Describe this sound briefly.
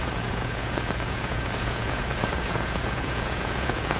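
Hiss and faint crackle of an old 1940s film soundtrack, with a steady low hum underneath.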